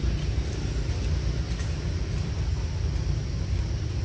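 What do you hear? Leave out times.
Outdoor ambience: a steady low rumble with a few faint, high, short chirps and scattered light clicks.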